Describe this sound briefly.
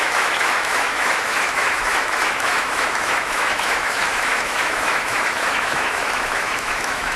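Audience applauding steadily and at length.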